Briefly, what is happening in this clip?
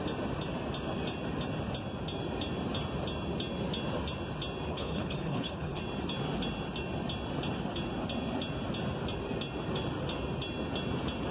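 Freight train cars rolling past at steady speed, steel wheels running on the rails with a continuous rumble and clatter. Over it runs a fast, evenly repeating high-pitched ringing.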